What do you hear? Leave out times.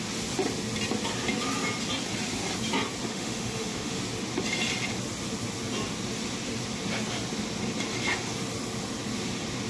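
Metal spatula stirring chopped vegetables in a large metal pot, with scattered scrapes and clinks against the pot's side.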